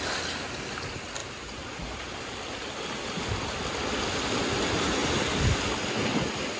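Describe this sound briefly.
Small sea waves washing in over low rocks and a pebble shore.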